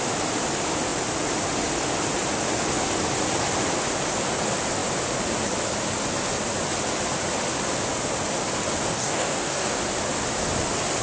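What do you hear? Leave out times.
Heavy rain pouring down in a steady, dense hiss of drops, heard from under an awning.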